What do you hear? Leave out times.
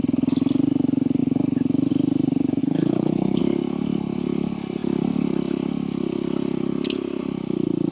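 Off-road dirt bike engine running under way on a trail.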